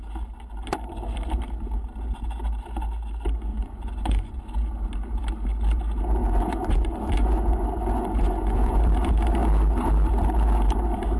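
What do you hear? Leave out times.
Wind buffeting the action camera's microphone over the rumble and rattle of a mountain bike riding fast along a dirt forest trail, with many small knocks from the bumps.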